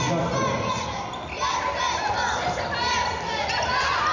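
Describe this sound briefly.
A futsal ball being kicked and bouncing on a sports-hall floor, with children's voices shouting over the play.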